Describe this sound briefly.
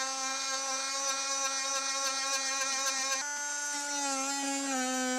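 Cordless oscillating multi-tool running at full speed, its blade cutting a vent hole through wall siding: a loud, steady, high buzzing whine.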